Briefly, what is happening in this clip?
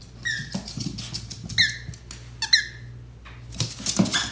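Dog's rubber squeaky toys squeaked again and again in short, high squeaks as a papillon mouths and chases them. Light clicks and patter of the dog on the wooden floor come in between.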